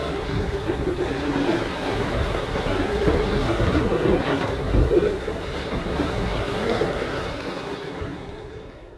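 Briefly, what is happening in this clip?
Wind buffeting the microphone and sea washing around a sailing yacht under sail with its engine off, with a wavering hum underneath.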